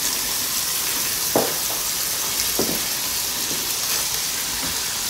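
Sliced smoked sausage sizzling in hot canola oil on the plate of a Red Copper 5 Minute Chef, a steady hiss, with two soft taps as more slices are laid in.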